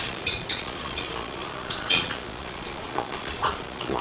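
Knife and fork on glass dinner plates: scattered light clinks and taps, about half a dozen over a few seconds, as food is cut and picked up.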